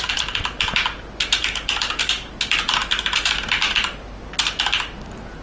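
Typing on a computer keyboard: rapid keystroke clicks in quick runs, a brief pause about four seconds in, then a few more keystrokes near the end.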